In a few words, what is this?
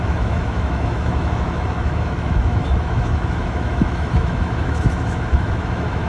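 tow truck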